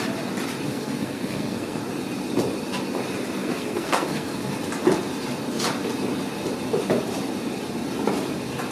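Steady low room rumble with scattered soft knocks and taps as Ragdoll cats move about on a carpeted cat tower.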